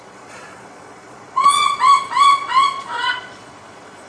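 Baby macaque giving a run of five short, high coo calls in quick succession, starting about one and a half seconds in, each rising slightly and then dropping.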